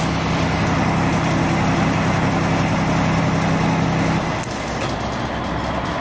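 A large engine running steadily with a low hum, which drops away about four and a half seconds in, leaving a broad rush of outdoor noise.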